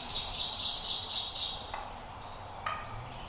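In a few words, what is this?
turkey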